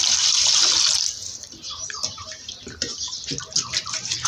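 Water poured from a small cup into a pot of fried tomato paste, a loud splashing hiss lasting about two seconds. After it stops, a wooden spoon stirs the thinned sauce with soft scrapes and clicks against the aluminium pot.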